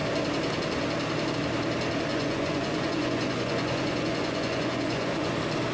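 A small motor runs steadily: an even hum and whir that does not change.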